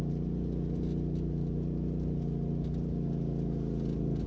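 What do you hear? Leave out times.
Side-by-side UTV engine running, rising in pitch as the machine pulls away and picks up speed.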